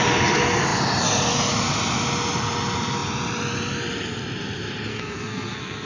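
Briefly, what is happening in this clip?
Hidromek motor grader's diesel engine running as the machine passes close and pulls away, the sound fading steadily; a steady whine over the engine drops a little in pitch as it moves off.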